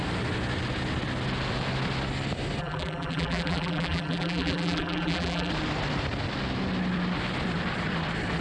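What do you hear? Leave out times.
Single-cylinder 250 cc four-stroke, 20 hp rental kart engine running hard under load, heard close from the kart. Its pitch falls and rises several times as the throttle comes off and back on through the corners, over a steady rush of wind and road noise.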